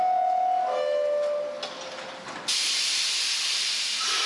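R46 subway car's two-note descending door chime. About two and a half seconds in, a sudden loud hiss of released air starts and keeps going. Near the end the train's motors begin to whine as it starts to pull out.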